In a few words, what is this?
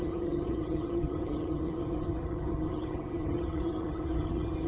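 spray gun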